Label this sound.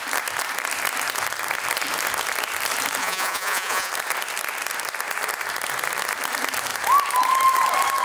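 audience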